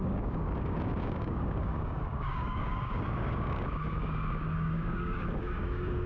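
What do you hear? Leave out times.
A drift car's engine held at high revs while the tyres squeal through a long slide, heard from inside the cabin.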